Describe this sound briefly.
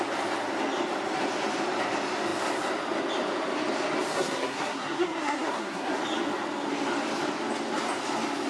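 An R46 subway train running along an underground station platform: a loud, steady rumble of wheels on rail and running gear.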